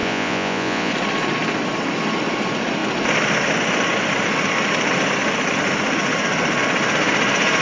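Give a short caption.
MV-22B Osprey tiltrotor running on the ground with its rotors turning.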